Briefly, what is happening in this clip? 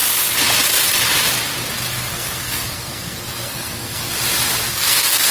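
Peacock shaking its fanned train in courtship display.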